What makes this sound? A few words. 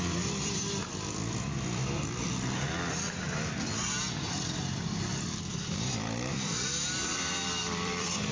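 motorcycle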